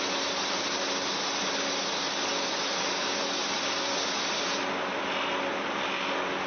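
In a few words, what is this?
wood lathe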